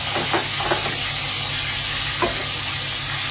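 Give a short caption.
Lamb steaks sizzling as they sear in a hot frying pan.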